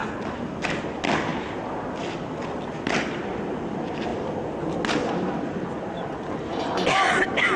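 Sharp single knocks of Foot Guards' drill, boots stamping on the parade ground and rifle movements, spaced a second or two apart, with a quick run of knocks near the end that is the loudest.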